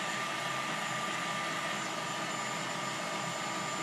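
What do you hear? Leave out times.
Kenwood Kitchen Machine stand mixer running at maximum speed, its whisk attachment beating eggs and sugar to a foam.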